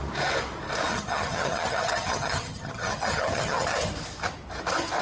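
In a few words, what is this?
hand saw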